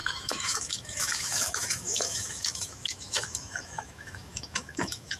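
Children biting into and chewing crisp unripe green mango at close range: an irregular run of sharp crunches and mouth clicks.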